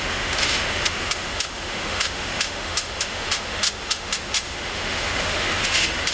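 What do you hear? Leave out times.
Hammer striking a metal licence plate on pavement.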